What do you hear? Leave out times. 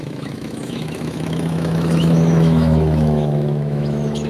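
A motor vehicle passes on the road.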